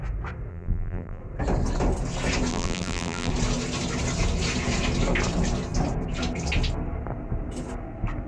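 Hissing and light crackling from a steel pot of sugar water heating over a lit gas burner before it boils. The hiss comes in about one and a half seconds in and dies down a few seconds later.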